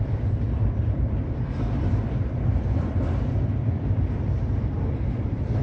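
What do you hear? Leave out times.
Autorack freight cars rolling past at a grade crossing: a steady low rumble of steel wheels on rail, with occasional faint clicks.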